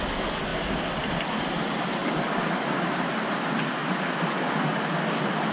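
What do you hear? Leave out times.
Steady rushing and splashing of water from a large aquarium's filtration return pipes churning the surface.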